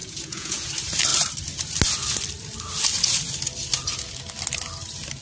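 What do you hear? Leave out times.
Rustling and crunching of dry leaf litter, twigs and branches as someone pushes on foot through dense undergrowth, in uneven bursts.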